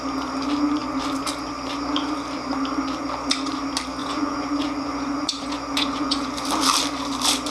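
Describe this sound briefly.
Close-up crunching and wet chewing of crispy deep-fried pork intestine (chicharon bulaklak), a scatter of sharp crackles, over a steady low hum.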